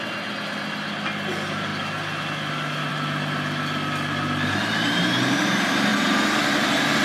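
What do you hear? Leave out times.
Class 153 diesel railcar's Cummins engine idling steadily.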